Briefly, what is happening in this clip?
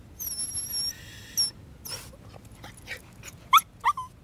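A Bichon Frise–poodle mix dog whining: a long run of short, high-pitched squeals, some sliding up and some dropping, coming in quick clusters with brief gaps between them.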